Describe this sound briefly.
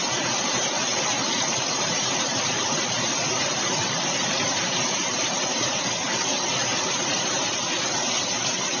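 Heavy storm rain pouring steadily, an even hiss that does not let up.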